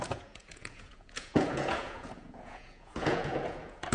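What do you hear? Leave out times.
Small cardboard puzzle boxes being picked up, slid and set down on a wooden table: rustling and sliding between about four sharp knocks.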